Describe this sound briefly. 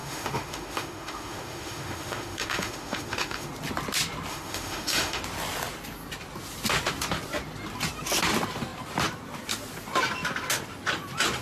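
Irregular clicks, knocks and rustles from handling a dog's toilet tray and its fittings.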